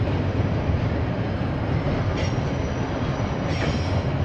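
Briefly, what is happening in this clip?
KiwiRail train passing close by.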